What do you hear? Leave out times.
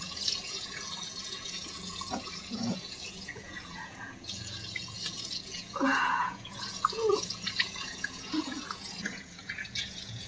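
Water running from a metal tap into a basin, with irregular splashes as water is scooped up to wash a face.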